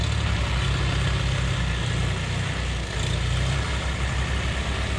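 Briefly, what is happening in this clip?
John Deere 5039's three-cylinder diesel engine pulling a heavily loaded soil trolley at low speed, a steady low drone.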